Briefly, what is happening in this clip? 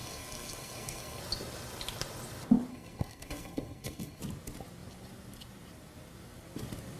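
Potato balls deep-frying in very hot lard in a pan, a steady sizzle, with scattered clicks and knocks of a metal spoon against the pan.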